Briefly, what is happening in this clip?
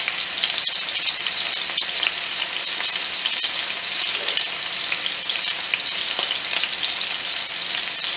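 Chunks of chicken frying in fat in a skillet, a steady sizzle with fine crackling throughout.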